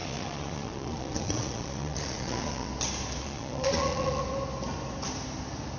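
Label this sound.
badminton racket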